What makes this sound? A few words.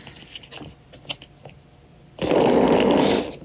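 board turning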